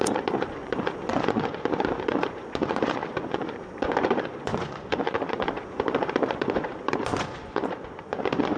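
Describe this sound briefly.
Aerial firework shells bursting.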